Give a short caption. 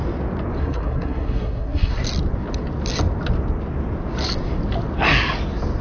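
Saltwater spinning reel cranked under heavy load while fighting a hooked fish, its gears running with irregular clicking and ratcheting.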